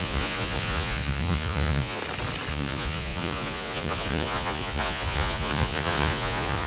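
Heavy rain pouring down, a steady dense hiss of drops splashing on wet ground.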